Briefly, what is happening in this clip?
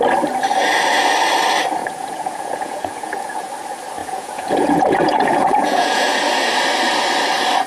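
Scuba diver breathing through a regulator underwater.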